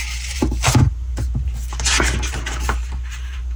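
Printed paper sheets and a sticker book being shuffled and slid across a tabletop, with a sharp tap about a second in as something is set down.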